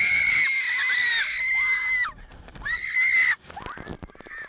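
Log-flume riders screaming through the plunge: one long, high scream for about two seconds, then a shorter second scream. Water splashes over the boat near the end.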